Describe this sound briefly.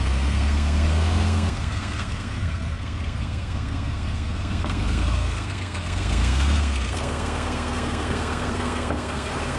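Road and engine noise of a 2004 Honda Pilot being driven, heard from under the car.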